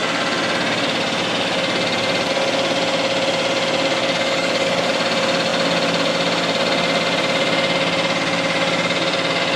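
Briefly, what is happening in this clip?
Manual metal lathe running, a steady machine noise carrying several held whining tones.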